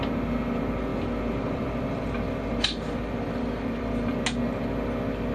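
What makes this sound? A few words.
boat engine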